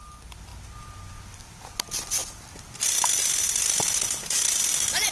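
Toy gun firing: two loud bursts of fast, even rattle, each about a second and a half long with a brief gap between, starting about halfway in.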